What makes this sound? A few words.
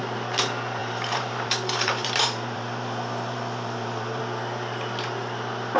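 microwave oven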